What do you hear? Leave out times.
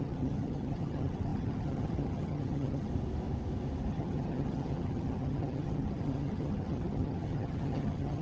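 Steady road and engine noise heard inside a vehicle cruising at motorway speed: a low, even drone of tyres and engine that does not change.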